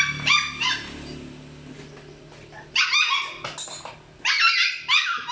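A dog yipping and barking in short, high-pitched calls: a quick burst at the start, a few more about two and a half seconds in, then a fast run of yips near the end.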